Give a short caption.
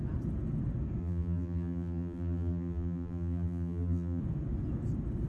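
Steady low roar of engine and airflow noise heard inside the cabin of an Airbus A330-243 climbing after take-off, from its Rolls-Royce Trent 700 engines at climb power. It holds level with no change in pitch.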